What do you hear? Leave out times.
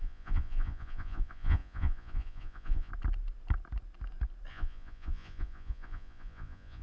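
Mountain bike rattling and clattering over rough forest singletrack, picked up by a handlebar-mounted GoPro Hero 3 in its housing: a dense, uneven stream of knocks over a low rumble.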